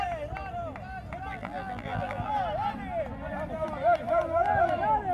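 Several voices calling and talking over one another at once, none of them clear, from players and onlookers at a small-sided football match, with a few short knocks among them.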